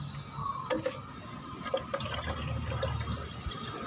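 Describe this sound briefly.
Liquid sloshing and dripping in a plastic basin as a homemade liquid fertiliser mix is scooped and poured, with scattered light clicks and knocks of plastic.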